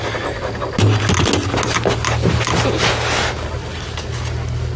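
Footsteps and camera handling: a cluster of sharp knocks and clicks starting about a second in, the first the loudest, then fading, over a steady low hum.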